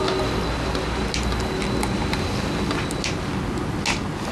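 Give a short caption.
Scattered sharp clicks and clinks of hand tools and small parts being handled on a motorcycle, over a steady low hum.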